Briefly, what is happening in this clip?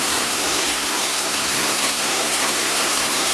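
Four-wheel paddle wheel aerator running: its paddles churn and splash the water in a steady, continuous rush, with a steady hum from its central drive unit underneath.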